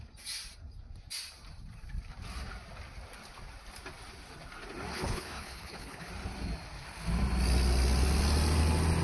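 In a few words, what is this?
truck engine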